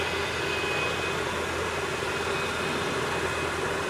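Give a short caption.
Bell 412 helicopter running on the ground with its main rotor turning: a steady high turbine whine over a constant rushing drone from the twin turboshaft engines and rotor.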